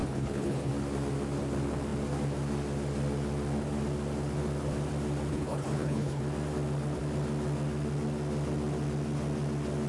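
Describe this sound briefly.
Airboat's engine and aircraft-style propeller running loud and steady.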